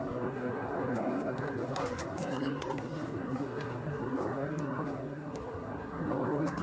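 Tennis balls struck by rackets in a net rally, a few sharp pops spaced irregularly, over a steady mechanical engine drone with several pitched tones.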